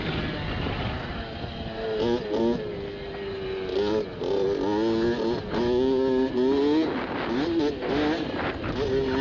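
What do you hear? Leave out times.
Dirt bike engine heard close up from on board, revving up and dropping again and again as the rider accelerates and shifts along a dirt motocross track.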